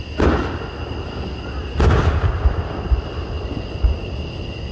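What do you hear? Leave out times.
Aerial fireworks shells bursting.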